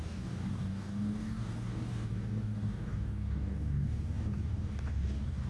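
Car engine heard from inside the cabin, running loudly and pulling away under acceleration, its low note shifting in pitch a couple of times.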